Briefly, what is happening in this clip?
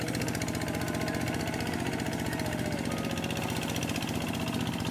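A two-wheel hand tractor's single-cylinder diesel engine running steadily as the tractor ploughs a flooded rice paddy.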